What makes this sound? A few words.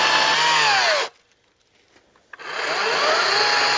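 chainsaw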